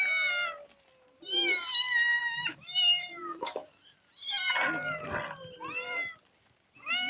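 Hungry kittens and cats meowing over and over, about six calls that rise and fall in pitch, some overlapping, as they beg for food. A single sharp click about three and a half seconds in.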